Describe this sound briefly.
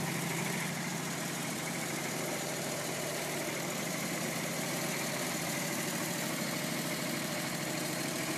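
Engine of a 1950s Cranvel Wombat self-propelled backhoe running steadily at idle.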